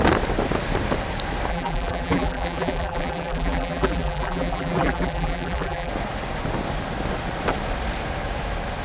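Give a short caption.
A car driving along, heard from inside the cabin.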